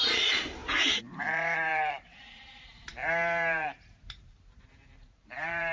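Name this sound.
sheep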